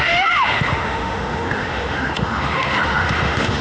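Distant shouted voices on a football pitch in the first second, then open-air background with a few faint sharp knocks.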